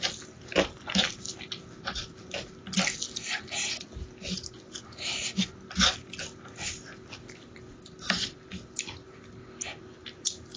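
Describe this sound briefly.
Close-miked wet eating sounds: chewing, curry gravy spooned onto rice, and fingers squishing and mixing the sauced rice, as many small wet clicks and smacks.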